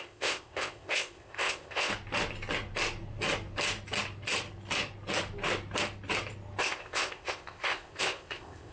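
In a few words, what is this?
spice mill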